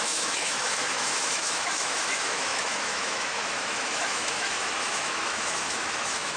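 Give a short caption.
Busy street ambience with a steady wash of traffic noise, broken by a few sharp clinks and knocks.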